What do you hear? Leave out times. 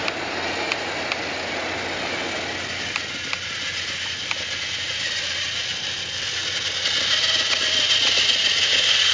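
Battery-powered TrackMaster toy train engines running on plastic track: a steady whirring gear motor with a high whine and occasional light clicks.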